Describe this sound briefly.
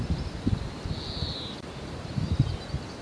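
Outdoor marshland ambience.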